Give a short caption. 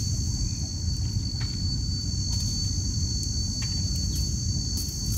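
Forest insects trilling, a steady high buzz, with short high chirps repeating in runs of a few at a time, over a constant low rumble of outdoor noise.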